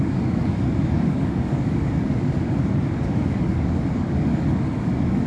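Steady low rumbling background noise outdoors, even and unbroken, with no distinct events.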